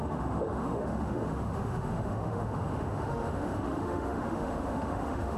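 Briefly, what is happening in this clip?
Steady droning hum of an electric RC helicopter in flight, heard from the ground at its takeoff point, with slow rises and falls in pitch.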